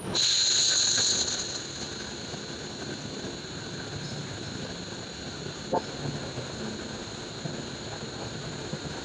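A short burst of gas hissing from the nozzle of a Jasic LS-15000F handheld laser gun starts suddenly about half a second in and fades away over a second or so. After that there is only a faint steady background with one small click.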